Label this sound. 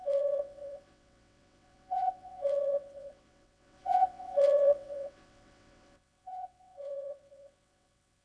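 cuckoo clock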